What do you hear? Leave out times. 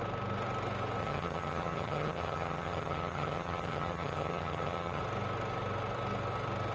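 Steady, unchanging hum and hiss with a constant high whine on the soundtrack of an old silent film transfer.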